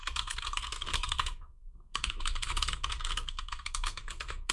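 Rapid typing on a computer keyboard, two runs of fast key clicks with a short pause between them.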